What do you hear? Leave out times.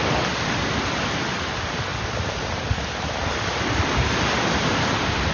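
Steady beach ambience: an even hiss of gentle surf washing along the shore, with light wind.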